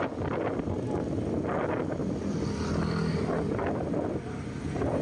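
Vehicle engine running while travelling along a street, with wind noise on the microphone.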